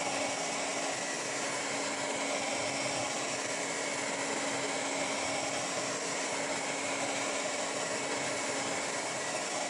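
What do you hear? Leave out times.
Handheld hair dryer blowing steadily at close range, heating a phone's screen to soften its adhesive so the glass can be pried off. A steady low hum runs under the rush of air.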